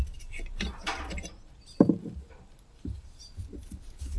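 Gloved hands handling and moving a chainsaw's plastic and metal parts during disassembly: light scattered knocks and rustling, with one sharp knock about two seconds in.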